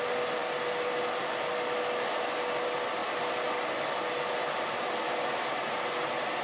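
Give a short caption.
Blown film extrusion machine running: a steady machine whir with a constant mid-pitched hum.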